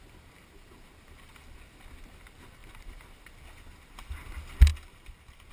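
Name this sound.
dirt bike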